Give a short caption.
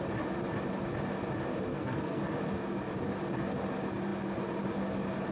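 Hydraulic forging press's power unit running.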